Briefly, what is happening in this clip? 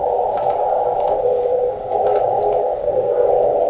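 Shortwave radio receiver audio on the 30 m CW band from a Softrock Ensemble II software-defined radio: band hiss through the narrow CW filter.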